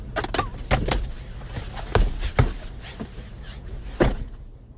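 Knocks and thumps inside a car's cabin as someone gets into the back seat and puts a baseball glove down, over a low steady rumble. The loudest thumps come about two seconds in and just after four seconds.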